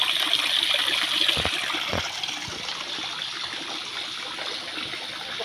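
Water from a small garden fountain pouring from its spouts and trickling into a pool, growing gradually fainter.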